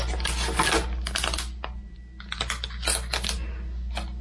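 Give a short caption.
Rapid clusters of light clicks and rattles over a steady low hum.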